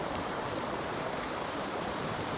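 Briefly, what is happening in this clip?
Small mountain pocket-water creek rushing over rocks, a steady, unbroken rush of water.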